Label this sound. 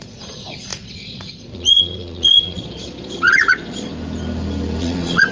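songbird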